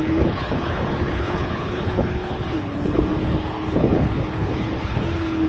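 Small-block Chevy V8 of a drag truck at full throttle on a pass, running loud with its engine note holding nearly steady and dipping slightly about three seconds in.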